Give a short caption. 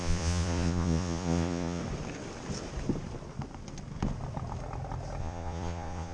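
Wind buffeting the microphone.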